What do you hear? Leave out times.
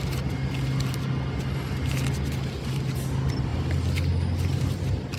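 Scotch eyed wood auger bit being turned by hand into rotten wood, making scattered crackles and scraping clicks as the cutters bite, over a steady low hum.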